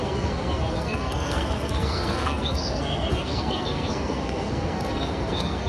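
Steady rush of river rapids, with small birds chirping several times over it.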